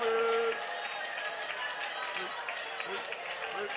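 A man's voice holding one long sung note that ends under a second in, then many voices murmuring and speaking at once, a congregation praying aloud together.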